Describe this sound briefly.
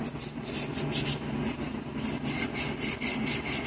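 Brass bowl being hand-sanded with a sheet of abrasive paper.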